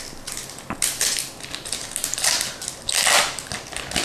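Foil wrapper of a Pokémon booster pack crinkling and crackling as it is handled and opened, in irregular bursts with a louder crunch a bit over three seconds in.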